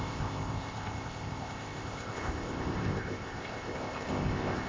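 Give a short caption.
Small birds chirping a few times.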